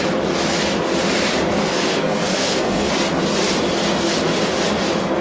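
Whiteboard eraser rubbing marker writing off a whiteboard in quick back-and-forth strokes, about two strokes a second.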